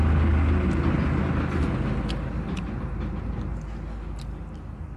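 A passing motor vehicle's engine rumbles loudest at the start and fades away over the next few seconds, with a few faint clicks of chewing on top.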